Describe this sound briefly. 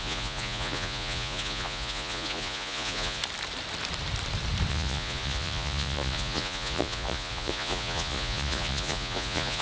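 Steady rain, a dense spread of drops hitting surfaces close to the microphone.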